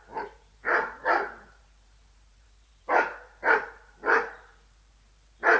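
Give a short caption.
Deerhound barking.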